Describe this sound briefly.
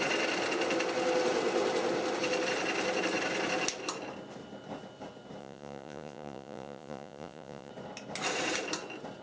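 Craftex wood lathe running with a spinning wooden blank.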